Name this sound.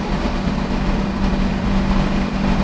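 ambient hum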